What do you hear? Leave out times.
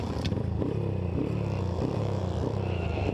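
Flat-track racing motorcycle engines revving hard, their pitch rising and falling as the bikes accelerate and brake through the corners.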